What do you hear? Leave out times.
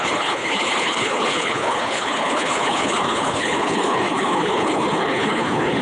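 Boeing 737-800's CFM56-7B turbofan engines spooling up.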